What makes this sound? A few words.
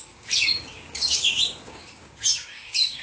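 lovebird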